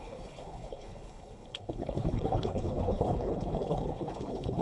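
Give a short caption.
Scuba regulator exhaust bubbles heard underwater: bursts of bubbling in long stretches, with quieter gaps between as the diver breathes in, the sound dull and muffled.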